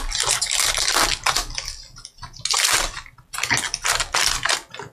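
Foil trading-card pack wrapper crinkling and rustling in several short bursts as the pack is opened and the cards are pulled out.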